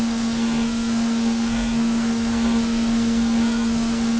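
Steady electrical hum: one low, unchanging tone with a fainter higher tone above it.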